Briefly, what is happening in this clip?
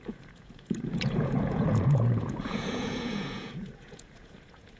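Scuba diver breathing through a regulator underwater.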